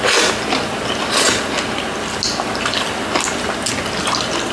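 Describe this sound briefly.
Close-up eating sounds of two people chewing stewed oxtail and rice eaten by hand: irregular wet mouth smacks and clicks scattered throughout.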